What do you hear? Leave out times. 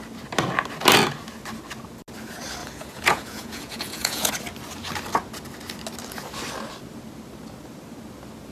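Washi tape and paper being handled at a desk.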